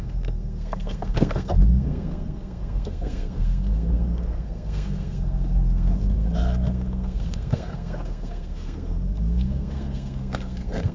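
2005 Infiniti G35 sedan's 3.5-litre VQ35DE V6 running at low speed as the car rolls slowly and parks, its engine note rising and falling gently several times. A brief thump about one and a half seconds in.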